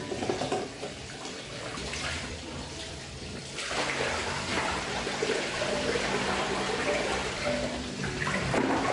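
Tap water running and splashing into plastic basins while dishes are rinsed by hand, growing louder and steadier about three and a half seconds in.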